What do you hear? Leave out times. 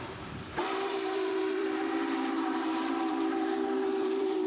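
Dubbed steam locomotive sound: the running noise of a passing steam train.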